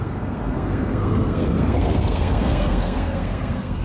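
A motor vehicle passing by on the road, its engine and tyre noise swelling to a peak about halfway through and then fading.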